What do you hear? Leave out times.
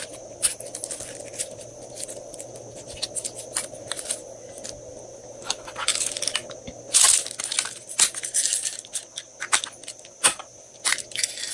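Glossy slime being pressed, stretched and squished by hand, giving irregular sticky clicks, snaps and pops, with a few louder clusters of snaps. Small plastic slime containers are handled at times.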